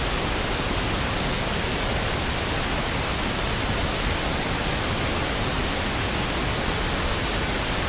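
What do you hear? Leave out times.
Loud, steady static hiss, even from low to high pitch and unchanging throughout, with no speech or other sound.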